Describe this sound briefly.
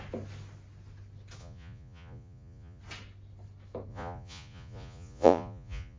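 Scattered small knocks, clicks and rustles of things being handled on a desk.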